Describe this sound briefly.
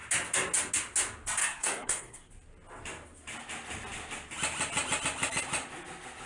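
Rapid full-auto airsoft gunfire.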